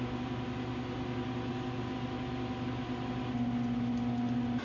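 Steady electrical machine hum, a little louder for just over a second near the end.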